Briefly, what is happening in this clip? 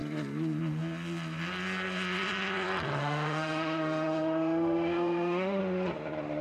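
Rally2 rally cars with turbocharged four-cylinder engines driven flat out on gravel. The engine note climbs and drops over and over through gear changes and lifts, with a few brief drops in level.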